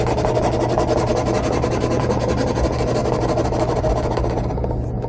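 Felt-tip permanent marker scribbling rapidly back and forth on a hard plastic computer case, a continuous scratchy rubbing that stops about four seconds in. A low steady hum runs underneath.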